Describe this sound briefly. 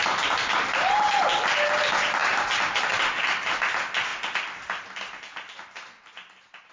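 Audience applauding.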